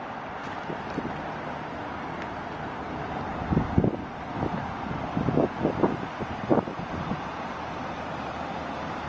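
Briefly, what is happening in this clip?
Steady outdoor road-traffic noise, with repeated gusts of wind buffeting the microphone.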